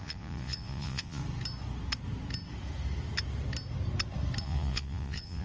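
Canadian-made Zippo lighter's lid being flicked open and snapped shut over and over, sharp metallic clicks with a bright ring about twice a second, showing off its crisp lid sound.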